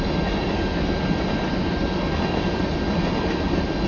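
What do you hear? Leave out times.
Mixed freight cars of a CN freight train (flatcars, boxcars, tank cars, autoracks) rolling steadily past a level crossing: continuous wheel-on-rail noise with rattling cars.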